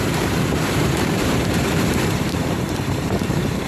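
Heavy wind buffeting the microphone on a moving motorbike.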